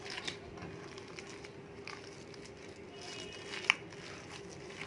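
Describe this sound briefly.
Hands kneading and squishing a mashed potato and chana dal kabab mixture in a glass bowl: faint.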